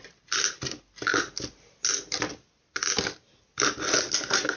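Small plastic toy accessories being handled and put into a small plastic container: irregular short bursts of rustling and clicking.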